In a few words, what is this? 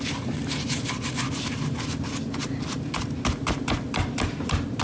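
tabletop handling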